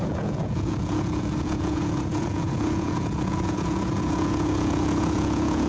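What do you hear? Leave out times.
Motorbike engine running steadily while riding, heard from on the bike, with wind rushing over the microphone.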